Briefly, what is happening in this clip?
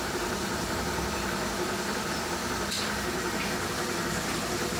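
Metal-working lathe running steadily with a constant machine hum, and a few short clicks and taps scattered through it.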